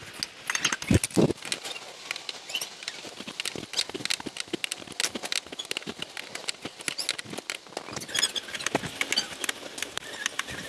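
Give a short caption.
Ratchet wrench clicking in irregular runs of sharp clicks, with a few louder metal knocks, as the 18 mm nut is worked off the ball stud at the bottom of a car's outer tie rod end.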